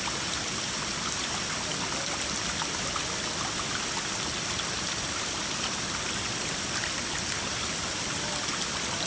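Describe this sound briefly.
Steady rush of flowing water from a stream, with no change in level.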